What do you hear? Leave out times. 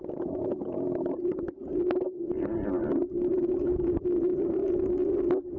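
Underwater sound: a steady, unbroken engine hum, as from a motorised outrigger boat's engine carried through the water, over muffled rumbling and crackling water noise.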